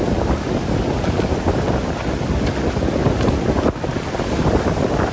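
Strong gusty wind buffeting the microphone: a loud, low rumbling noise that dips briefly about three and a half seconds in.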